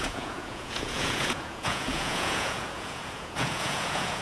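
Hay fork working through cut grass: a dry rustling swish every second or two as the grass is lifted and tossed, a few strokes opening with a light knock.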